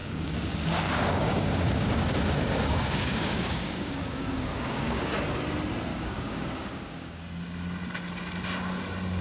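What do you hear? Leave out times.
Vehicles driving one after another through a deep flooded ford, water splashing and surging off their wheels and bodywork.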